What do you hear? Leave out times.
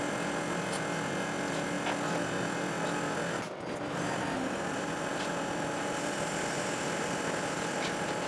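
Tormach 8L CNC lathe running, its spindle turning a brass bar while gang-mounted tools drill and turn it under flowing coolant.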